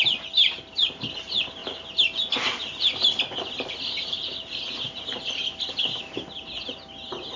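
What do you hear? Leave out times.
A brooder full of baby chicks peeping continuously, many short, high, falling peeps overlapping.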